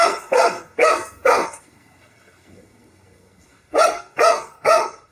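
Dog barking at a cow: five quick barks, a pause of about two seconds, then three more.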